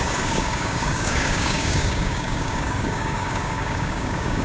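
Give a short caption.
Motor scooter running at a steady cruising speed, a low rumble with a thin steady whine above it.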